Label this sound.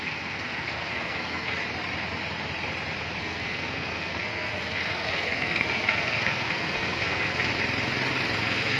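diesel engine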